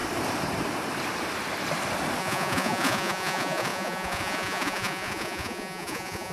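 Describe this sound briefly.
Small sea waves breaking and washing up a sandy beach.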